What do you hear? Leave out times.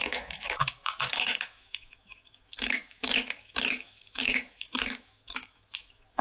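Kittens crunching dry kibble: irregular crisp bites and chewing.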